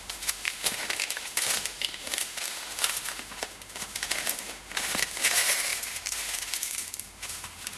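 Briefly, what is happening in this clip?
Kitchen handling sounds as a breakfast bowl is made: a spoon clinking on a ceramic bowl and rustling as toppings go onto yogurt and fruit.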